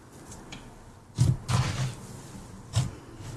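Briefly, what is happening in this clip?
Fingers poking, pressing and tearing into a thick, grainy slime.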